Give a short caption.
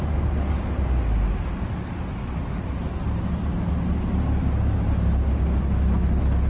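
Wind buffeting an outdoor microphone over street traffic below.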